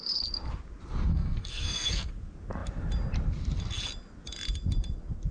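Fishing reel working in short bursts of mechanical whirring and ratcheting while a hooked common carp is being played.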